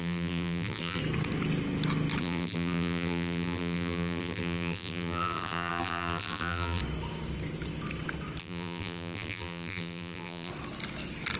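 Cooked fish being pulled apart by hand on a plastic plate: scattered small clicks and soft tearing, with a brief scratchy sound about five and a half seconds in, over a steady low hum.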